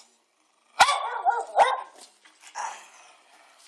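Dog barking in play: two sharp, loud barks about a second and two seconds in, then a quieter one about a second later.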